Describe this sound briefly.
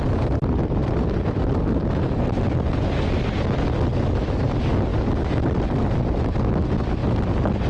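Wind rushing over the microphone at an open coach door, over the steady running rumble of the Amrit Bharat Express passenger train at speed.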